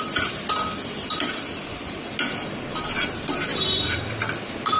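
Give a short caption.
Chicken and vegetables frying in butter in an aluminium pressure cooker, stirred with a ladle.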